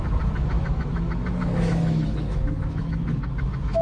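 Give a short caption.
Semi truck's engine running with a low, steady rumble heard from inside the cab while driving.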